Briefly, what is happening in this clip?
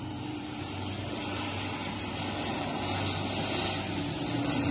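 Canadair firefighting water bomber flying low past.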